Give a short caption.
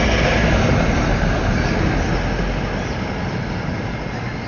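A pickup truck driving past on the street.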